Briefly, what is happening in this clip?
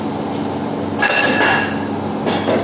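Metal spoon and a plastic tub of tahini being handled over a mixing bowl.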